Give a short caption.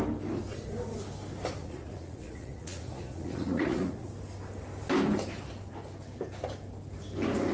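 Chess pieces knocked down on a wooden board and chess clock buttons pressed during a rapid game: a few sharp knocks.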